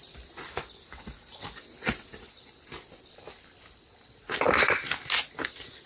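Footsteps crunching on loose dry dirt, sticks and leaves on a steep slope, with scattered small crackles, then a louder burst of crunching and scraping about three-quarters of the way through as flat stones and debris are shifted by hand.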